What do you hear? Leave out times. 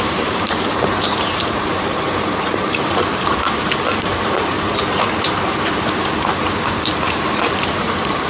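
A person biting and chewing pieces of spicy chicken curry, with many small wet clicks and crunches scattered through it.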